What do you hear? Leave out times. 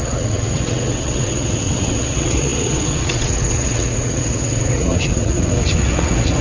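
Crickets chirring in one steady, unbroken high-pitched trill, with a low rumble and faint distant voices underneath.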